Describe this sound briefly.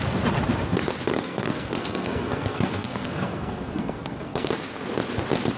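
Pirotecnia Martí castillo (aerial fireworks display): a dense, continuous crackle of many small reports, punctuated by frequent irregular louder bangs from shell bursts.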